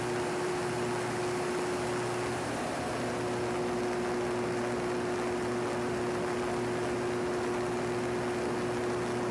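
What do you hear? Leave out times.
Caterpillar 3516 V16 diesel engine of a 2000 kW generator set running at its rated 1800 rpm with no load.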